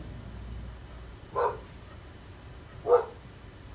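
A dog barking in the background: two short single barks about a second and a half apart.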